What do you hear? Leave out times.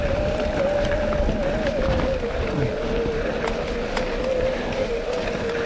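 Electric bike drive motor whining steadily on a dirt-trail climb, its pitch wavering slightly with speed, over tyre noise on dirt and occasional sharp clicks from the bikes.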